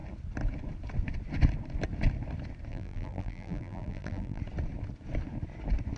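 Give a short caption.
Grey horse cantering on grass turf, heard from the saddle: a run of uneven hoofbeat thuds with short sharp clicks mixed in.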